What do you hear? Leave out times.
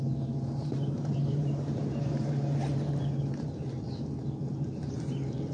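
Wood-chip mulch rustling and crunching as it is spread by hand and stepped on, over a steady low mechanical hum.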